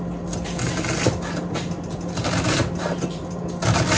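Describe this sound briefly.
Light scraping and rustling with a few small knocks, from a halved onion being handled on a cutting board, over a steady low hum.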